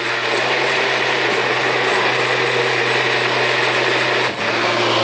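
Countertop blender running steadily, a motor hum under an even whir as it blends a batter. It dips briefly once and cuts off near the end.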